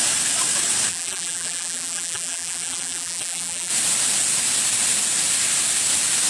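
Ban Gioc Waterfall roaring close by: a loud, steady rush of falling water with no let-up.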